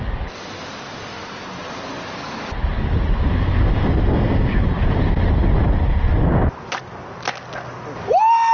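Wind rumbling and buffeting over the microphone of a camera riding on a moving car, swelling loud in the middle and cutting off suddenly. Two sharp clicks follow, then a long, high yell near the end.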